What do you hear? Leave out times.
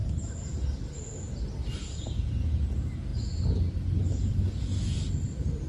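Outdoor park ambience.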